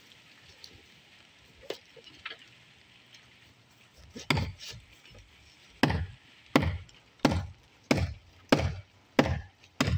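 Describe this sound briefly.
Axe chopping into a wooden post.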